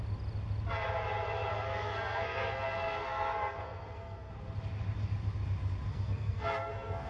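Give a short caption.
Approaching CSX freight locomotive sounding its multi-tone air horn.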